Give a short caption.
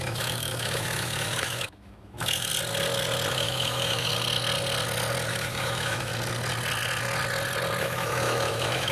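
Scroll saw running with a number 7 blade, cutting a pen outline through a stack of mahogany pieces: a steady hum of the motor and reciprocating blade.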